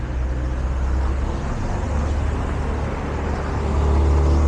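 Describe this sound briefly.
Cars driving past close by on a narrow street.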